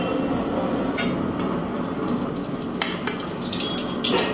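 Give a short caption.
Mustard oil being poured into an empty aluminium kadai: a steady trickling splash of liquid on metal, with a few light clicks along the way.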